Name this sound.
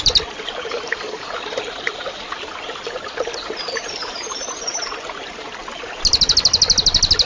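songbird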